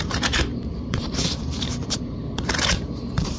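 Tarot cards being laid down one after another on a wooden tabletop: a string of light, irregular card taps and slides.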